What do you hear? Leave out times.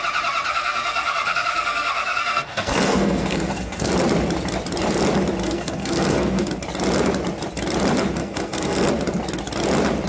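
Rear-mounted supercharged 426 Hemi in a 1969 Plymouth Barracuda drag car being started.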